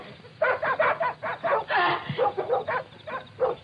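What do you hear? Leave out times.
A person sobbing and crying out in short wordless bursts, anguished and gasping.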